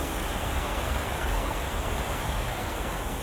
Wyspa Młyńska, Bydgoszcz, Poland - (837a BI) Soundwalk in the evening
A Sunday evening soundwalk through the island: some fountain sounds, teenagers partying etc...
Recorded with Sennheiser Ambeo binaural headset on an Iphone.
województwo kujawsko-pomorskie, Polska, 26 September 2021